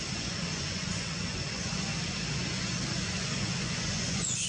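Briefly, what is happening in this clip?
A steady low engine drone from a motor vehicle or aircraft.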